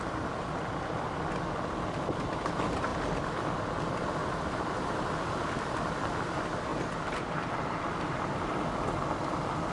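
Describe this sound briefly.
Steady noise of a moving car heard from inside the cabin: engine and tyres on the road, with a few small knocks.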